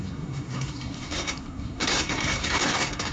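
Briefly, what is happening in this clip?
Kitchen work sounds: a low steady hum with a few knocks and clinks.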